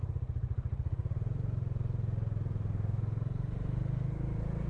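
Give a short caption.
Bajaj Dominar 400 motorcycle's single-cylinder engine running as it is ridden.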